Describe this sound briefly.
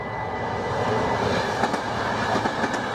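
An SNCB electric regional train passes over a level crossing, its running noise building to a loud rumble with wheel clicks over the rail joints.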